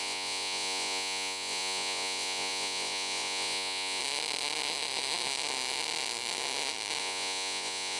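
Continuous steady hiss of a MIG welding arc from a Cebora Pocket Pulse synergic inverter welder as a bead is laid.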